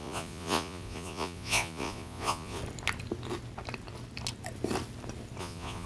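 Close-up, faint chewing of a mouthful of loaded nachos: tortilla chip with queso, salsa and meat, giving irregular soft crunches and wet chews throughout. A low steady hum runs underneath.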